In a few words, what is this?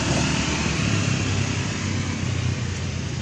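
motor scooter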